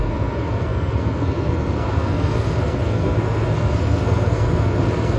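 John Deere T660 combine harvester running steadily as it works through a barley field: a constant low engine and machinery drone.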